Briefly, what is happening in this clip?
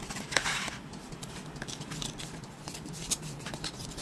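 Foam 3D puzzle pieces being handled, bent and pressed together.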